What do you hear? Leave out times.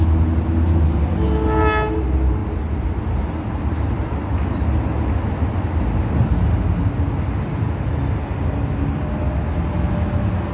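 NJ Transit commuter train passing, a steady rumble of its coaches' wheels on the rails.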